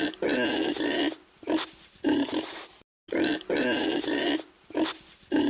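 Pig calls: one long call followed by two short ones. The same three-second run is played twice.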